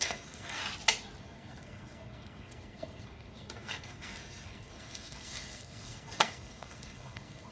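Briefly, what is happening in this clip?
A metal spatula scrapes and taps on a round jianbing griddle while the egg-topped crepe cooks.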